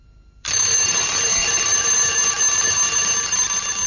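Alarm clock ringing, shrill and continuous, starting suddenly about half a second in.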